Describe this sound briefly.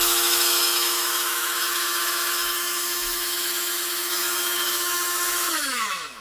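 Cuisinart DCG-20N grinder's electric motor spinning its blade in the empty steel bowl.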